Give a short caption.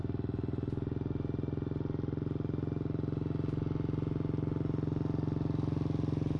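Royal Enfield single-cylinder motorcycle running through a Khalidaro Cannon straight-type stainless steel aftermarket exhaust, riding past at a steady engine speed. It makes a loud, deep, rapid thump that holds an even pitch.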